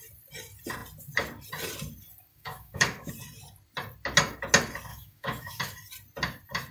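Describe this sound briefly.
Wooden spoon scraping and knocking against the inside of a stainless steel pot as flour is stirred and toasted in melted butter, in irregular bursts of clicks and scrapes with short pauses between.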